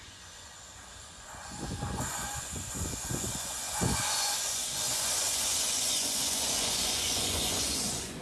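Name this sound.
diesel locomotive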